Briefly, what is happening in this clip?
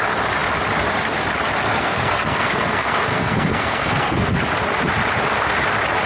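Heavy typhoon rain and wind at sea: a steady hiss of downpour.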